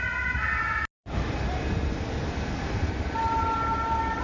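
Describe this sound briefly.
French fire brigade two-tone sirens, the "pin-pon", stepping back and forth between a high and a low note over the rumble of engines and traffic.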